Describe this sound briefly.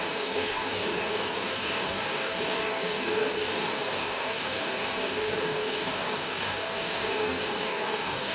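Vaniman Pro Blast air abrasive unit blasting fine powder through a pen-style nozzle onto a shale ammonite: a steady hiss.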